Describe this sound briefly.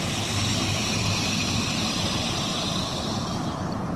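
Water hissing through a garden hose as the tap is opened slowly to pressurize a capped PTFE hose for a leak test.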